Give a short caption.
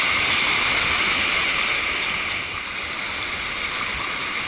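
Whitewater river rapids rushing steadily around a kayak.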